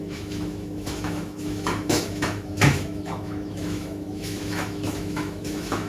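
Scattered light knocks and clicks, with a louder knock about two and a half seconds in, over a steady low hum.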